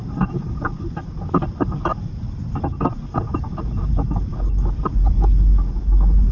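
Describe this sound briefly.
Leafy vines rustling and crackling as they are pulled and broken out of a chain-link fence by hand, in many short irregular bursts.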